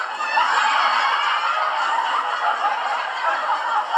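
Canned crowd laughter: many people chuckling at once, a continuous mass of laughter that starts suddenly just before.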